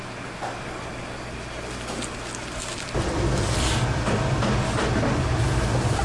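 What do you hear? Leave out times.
Busy food-stall ambience.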